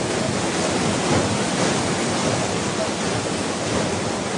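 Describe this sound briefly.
A steady low mechanical hum from a moored car carrier's machinery, over a haze of wind and ambient noise.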